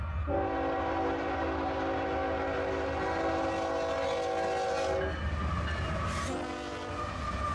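Union Pacific freight locomotive sounding its air horn, a chord of several notes held together: one long blast of about five seconds, then a second blast starting about a second after it ends. Under the horn is the steady low rumble of the diesel locomotives, whose lead units pass close by near the end.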